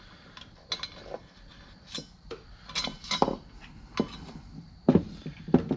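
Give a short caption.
Metal twin-disc clutch parts, bolts and washers clinking and clattering as they are handled and set down on a workbench: an irregular run of sharp clicks, some louder knocks among them.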